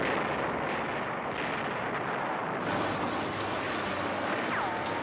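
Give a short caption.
Battle sounds of artillery fire and explosions in a continuous dense rumble.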